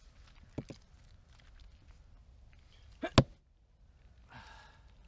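A Hultafors axe bites into a soft, long-dead log with one sharp, loud chop from an over-the-shoulder swing, about three and a half seconds in, just after a short grunt of effort. A lighter knock comes about half a second in, and a breathy exhale follows the chop.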